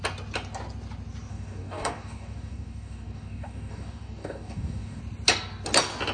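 Low steady motor hum with a fast, even pulse, and two sharp knocks about half a second apart near the end.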